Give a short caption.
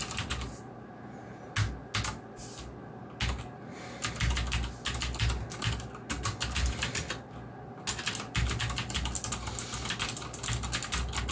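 Geekstar × Deck Hassium Pro 108 mechanical keyboard with clicky blue switches being typed on fast, in bursts of rapid keystrokes separated by short pauses.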